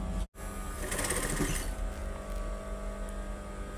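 Sewing machine fitted with a single-sided zipper foot, stitching the tape of a zip onto blouse fabric. The motor hums steadily, and from about a second in the needle runs in a fast rattling stitch. The sound drops out for an instant about half a second in.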